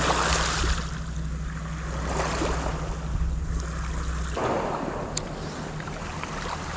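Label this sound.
sea waves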